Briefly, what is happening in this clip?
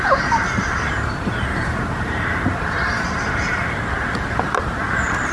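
Birds cawing in the background over a steady hiss.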